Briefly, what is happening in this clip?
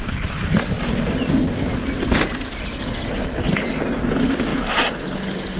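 Mountain bike riding down a dirt flow trail: a steady rush of tyre and wind noise, broken by frequent sharp rattles and clacks as the bike goes over bumps.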